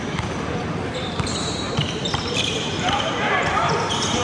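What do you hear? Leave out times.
Live gym sound of a high school basketball game: a basketball dribbling on the hardwood court under echoing voices of players and spectators in the hall.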